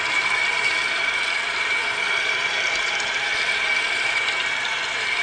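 Fill valve of a 1974 Kohler Cayuga toilet slowly refilling the tank: a steady hiss of inflowing water with a constant high whistle.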